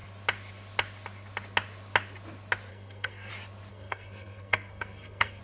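Chalk writing on a chalkboard: about a dozen irregular sharp taps and short scrapes as symbols are written, with one longer scratch a little past halfway. A steady low hum runs underneath.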